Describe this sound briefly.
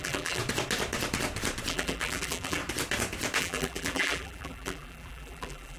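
A deck of tarot cards being shuffled by hand.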